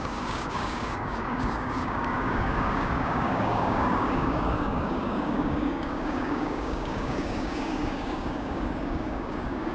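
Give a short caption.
Steady road noise heard from a moving bicycle beside a city road. Several cars pass, their tyre noise swelling and fading.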